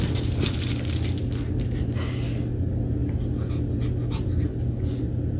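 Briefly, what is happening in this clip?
A Morkie (Maltese–Yorkshire terrier cross) puppy panting quickly, over a steady low hum.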